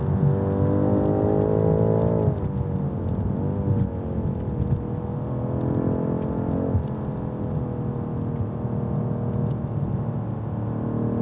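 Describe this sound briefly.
2019 BMW M5 Competition's twin-turbo V8 under hard track driving.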